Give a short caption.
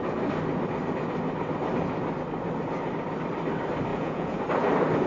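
Running noise heard inside the motor car of a JR 221 series electric multiple unit: a steady rumble of wheels and traction gear on the rails.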